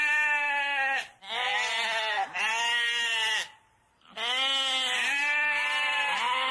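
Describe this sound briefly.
Sheep bleating over and over.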